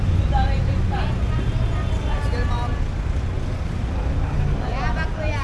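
Busy street ambience: a steady low rumble of traffic with scattered voices of passers-by.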